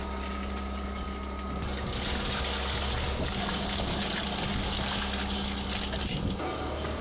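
Milk gushing from the open outlet valve of a stainless steel milk vat and splashing into a steel tray, over a steady machinery hum. The splashing grows loud about two seconds in and stops sharply near the end.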